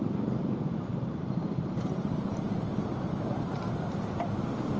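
Many motorcycle and scooter engines idling and pulling away together, a steady low traffic rumble.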